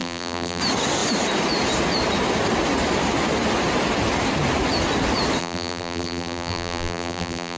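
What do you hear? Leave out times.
Steady rush of a flowing river.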